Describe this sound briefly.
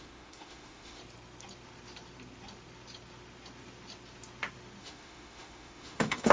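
Small metal clock parts and tools clicking sharply now and then on a workbench.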